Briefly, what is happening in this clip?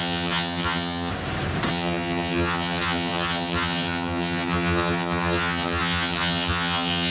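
Union Railroad coke train's hopper cars rolling past, their wheels clicking over rail joints in repeated clusters over a steady rumble.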